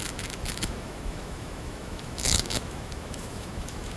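Velcro hook-and-loop fastener ripping apart as felt pieces are pulled off a glove puppet: a short rasping rip about halfway through, with fainter crackles near the start.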